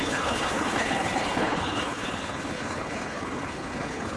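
Street traffic: vehicle engines running steadily in slow town traffic.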